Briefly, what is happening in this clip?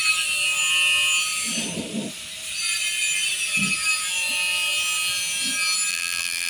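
Hand work on the timing-chain front of a bare Toyota 2TR engine: tools and parts rubbing and scraping.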